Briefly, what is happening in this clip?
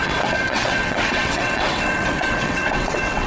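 Freight train of tank cars rolling past: steel wheels clattering over the rail joints.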